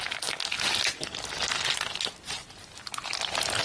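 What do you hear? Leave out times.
Clear slime packed with small red strawberry-shaped pieces being squeezed and kneaded by hand: crackling, crinkly squishing in irregular bursts.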